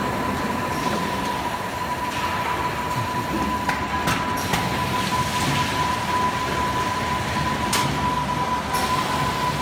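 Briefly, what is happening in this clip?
Automatic net-weight oil filling machine for 18 L buckets running.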